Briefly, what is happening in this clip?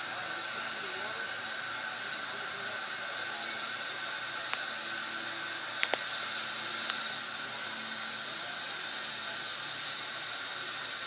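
4-4-0 steam locomotive hissing steadily with escaping steam as it stands and creeps along.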